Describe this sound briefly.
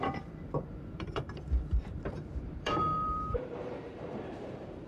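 A metal hand tool clinking and knocking against the steel underframe of a tram, in a series of irregular sharp strikes.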